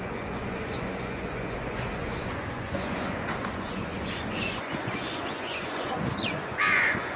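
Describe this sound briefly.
A crow cawing.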